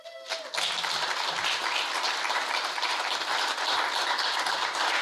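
Audience applauding, starting about half a second in and running on for about five seconds. A brief vocal sound comes just before the clapping begins.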